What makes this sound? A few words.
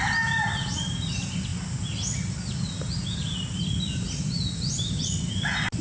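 rooster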